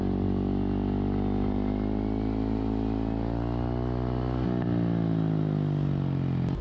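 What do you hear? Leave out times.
Yamaha NMAX v2 scooter's single-cylinder four-stroke engine running through a Villain aftermarket exhaust with its silencer insert fitted: idling with a quick pulsing beat.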